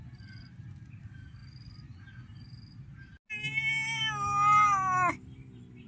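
A cat meowing once: a long drawn-out call of about two seconds, about three seconds in, dropping in pitch at the end.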